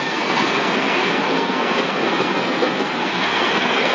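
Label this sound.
steam train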